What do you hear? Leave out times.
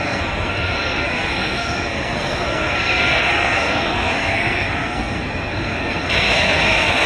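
F-35 fighter jet's F135 turbofan running as the jet rolls along the runway.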